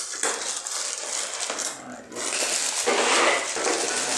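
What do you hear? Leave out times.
Plastic bag crinkling and cardboard box rustling and scraping as hands shift a bagged tool around and lift it out of the box.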